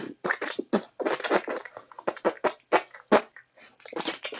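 A boy beatboxing: quick, short percussive mouth sounds, clicks, puffs and hisses, in an uneven rhythm with brief gaps between them.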